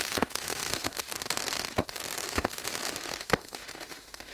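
Small Nico Europe ground firework battery spraying a fountain of sparks with a steady hiss and crackle. About five sharp cracks stand out, and it dies down near the end.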